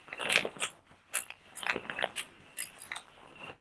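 Close-up handling of a handheld roller massager: its small metal roller balls and plastic body give irregular soft clicks, taps and rubbing, several a second.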